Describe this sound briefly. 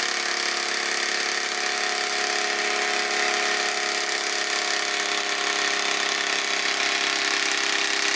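Wilesco D18 toy steam engine starting abruptly and running fast: a steady, rapid hiss and clatter of exhaust steam and moving parts, with a tone that rises a little as it gets up to speed.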